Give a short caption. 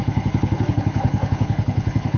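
Yamaha Mio Soulty scooter's single-cylinder four-stroke engine idling steadily.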